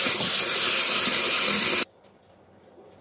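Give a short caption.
Pot of noodles bubbling at the boil, with a few sharp clicks and knocks.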